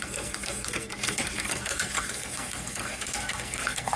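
Wire whisk beating eggs in a stainless steel bowl, its wires clicking and scraping against the metal in quick, uneven strokes.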